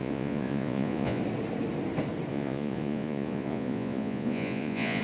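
Seibu 2000 series electric train rolling slowly along the platform, with a steady low rumble, a few faint clicks from the wheels, and a brief high-pitched hiss and squeal about four and a half seconds in.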